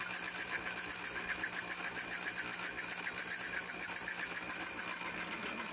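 Black+Decker countertop blender motor running, blending a liquid oil-and-herb dressing, with a steady hum and a fast, even pulsing of about eight to nine beats a second.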